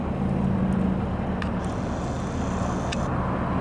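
Car engine idling steadily, a low hum, with two faint clicks.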